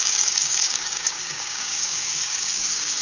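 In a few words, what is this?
frying pan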